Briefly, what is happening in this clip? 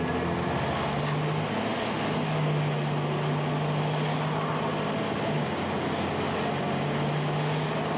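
2002 Blue Bird CS transit bus under way, its Cummins ISC diesel and Allison B400R automatic transmission running with a hum that rises and falls in pitch.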